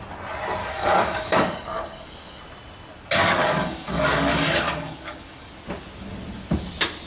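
Metal knocks and scraping as an enamel broiler pan is slid onto the wire rack of a Frigidaire electric oven, with a sharp clank about one and a half seconds in and a longer scrape of the pan going in around the middle. Then a few clicks and knocks as the oven door is shut.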